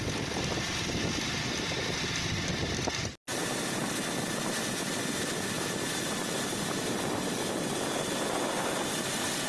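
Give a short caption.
Steady rush of wind and road noise from a moving motorcycle, with low engine rumble beneath.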